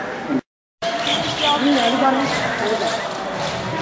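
People's voices, cut off by a brief total dropout to silence about half a second in, then resuming with wavering, rising and falling pitch.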